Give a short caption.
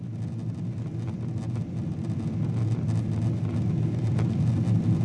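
Airliner cabin noise.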